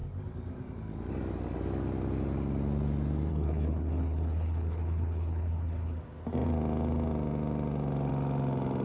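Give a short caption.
Western Star truck's diesel engine heard from inside the cab, pulling under load.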